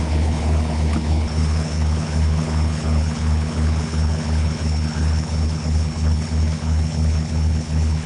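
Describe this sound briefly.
Twin turboprop engines and propellers of a De Havilland Canada Dash 8-200 droning steadily on approach, the low propeller hum pulsing in a regular beat.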